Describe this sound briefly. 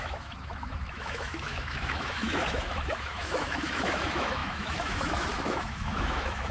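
Small waves lapping and trickling against the rocky shore, rising and falling in irregular surges, over a steady low rumble.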